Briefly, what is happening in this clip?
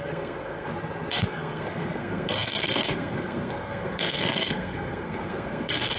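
Stick-welding arc on steel plate, struck and broken over and over.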